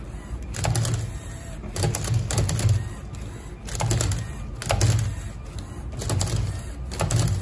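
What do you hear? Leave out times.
LEGO Mindstorms Robot Inventor MindCuber robot at work on a Rubik's cube: its motors whir and its plastic arms, gears and cradle clatter as it grips, flips and turns the cube.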